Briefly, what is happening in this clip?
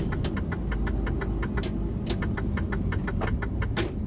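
Inside the cab of a Mercedes-Benz Actros semi-truck, a steady low diesel engine rumble.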